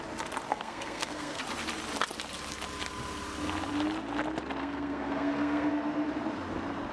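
A vehicle engine running steadily, with scattered light clicks and a slight rise in pitch about halfway through.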